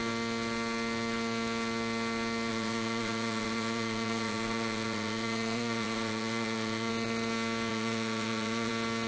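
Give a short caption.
Steady electrical hum with a buzzy row of overtones over constant hiss, unchanging in pitch or level.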